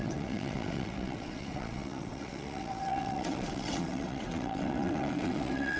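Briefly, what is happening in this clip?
Pacific Electric electric streetcar rolling slowly on the rails, with a steady low rumble.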